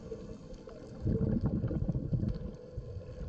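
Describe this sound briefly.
Underwater bubbling and gurgling of scuba divers' exhaled regulator bubbles during a slow ascent, in long bursts separated by short pauses.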